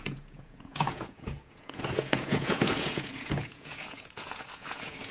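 Plastic bubble wrap crinkling and rustling as a small wrapped bundle of keys is opened and handled, with a couple of light clicks near the start.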